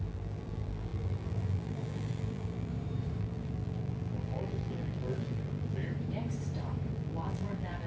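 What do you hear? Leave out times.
Cabin of a Nova Bus LFS hybrid-electric city bus under way.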